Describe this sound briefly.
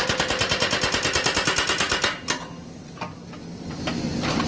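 Hydraulic breaker on a JCB 3DX backhoe loader hammering a concrete lamp-post footing.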